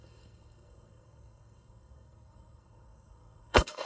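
A single shot from a compact concealed-carry pistol about four seconds in, cracking sharply and then rolling away in a long fading echo.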